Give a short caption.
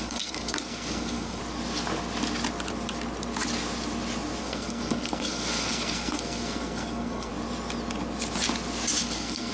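Handling noise from alligator-clip jumper leads and hookup wires being moved and clipped onto a circuit: scattered small clicks and brief rustles, over a steady low hum.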